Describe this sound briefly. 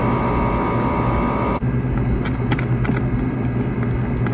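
Steady low hum of drink-station machinery, with a few light plastic clicks as a straw stirs a frozen drink in a lidded cup.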